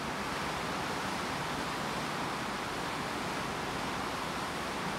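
Steady, even rushing of wind and water heard from aboard a moving ship, with no change in level.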